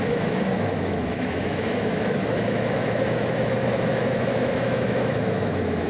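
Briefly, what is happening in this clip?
Light pickup truck engine held at raised revs, its exhaust blasting onto a barbecue fire to fan it alight.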